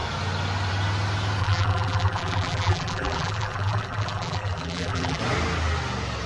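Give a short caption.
Ford 302 V8 running at idle, its revs swelling and dropping back a few times as the throttle and distributor are worked by hand.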